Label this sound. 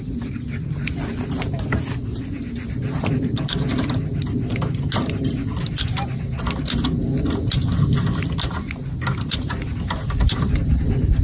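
wire fence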